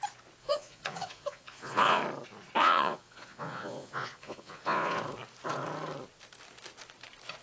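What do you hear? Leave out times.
Gordon Setter puppies, six weeks old, calling.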